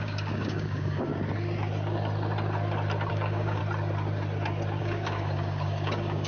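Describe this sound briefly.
Small Komatsu bulldozer's diesel engine running steadily, with scattered short clinks and knocks over it.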